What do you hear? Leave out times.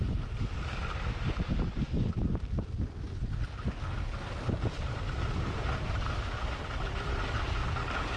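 Wind buffeting a GoPro Hero8's microphone, with skis hissing on groomed snow during a steady downhill run.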